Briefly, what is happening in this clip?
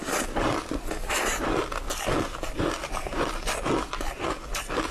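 Ice coated in matcha powder being bitten off in chunks and crunched between the teeth: dense, irregular cracking and crunching with chewing.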